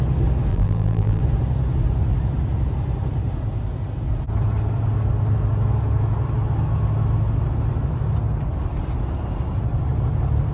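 Semi-truck's diesel engine and road noise heard from inside the cab while driving on the freeway, a steady low drone. There is a brief break about four and a half seconds in, after which the drone is a little stronger.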